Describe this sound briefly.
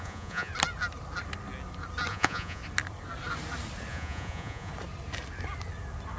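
Waterbirds calling at a wetland.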